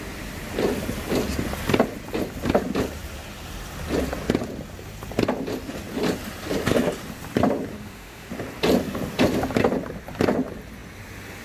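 Wooden plank decking of a disused railway level crossing clunking and rattling under the wheels of passing cars and small trucks: a string of uneven knocks and thuds, one cluster after another as each axle rolls over the boards. This clatter ("덜그덕") is the noise that carries to the nearby apartment blocks all day.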